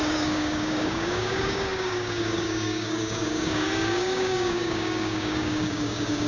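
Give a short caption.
Five-inch FPV quadcopter's brushless motors and propellers whining, the pitch rising and falling again and again with the throttle.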